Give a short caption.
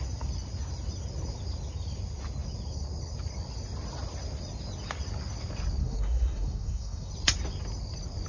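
Steady insect chorus, a high pulsing buzz.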